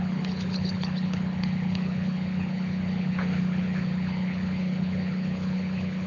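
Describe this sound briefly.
A steady low machine hum that does not change, with faint high chirps and clicks over it.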